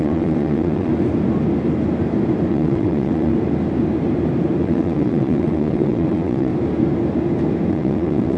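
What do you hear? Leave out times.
Steady engine and airflow noise inside the cabin of a Boeing 737-800 climbing after takeoff, its CFM56-7B turbofans running with a strong low hum.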